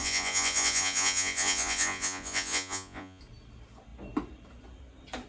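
A spoon clinks rapidly against the inside of a mug as flour is stirred into cold red wine to dissolve it without lumps. The fast, even tapping lasts about three seconds, then thins to a few scattered clicks.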